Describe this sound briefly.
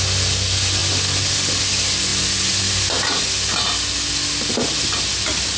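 Shrimp-paste chili dip (nam prik kapi) frying with garlic in hot oil in a metal wok, a steady sizzle as a metal spatula stirs it. A handful of sharp knocks of the spatula on the wok come through.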